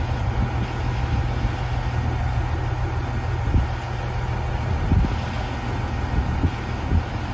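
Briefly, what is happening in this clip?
Kiya 97 diesel rail-transport railcar idling at a standstill: a steady low engine hum with a faint steady higher tone, broken by a few short low thumps.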